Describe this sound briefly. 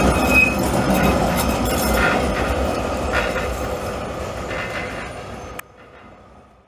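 Düwag TW6000 articulated tram running on street track, the wheels rumbling over the rails with short high-pitched wheel squeals several times as it takes curves.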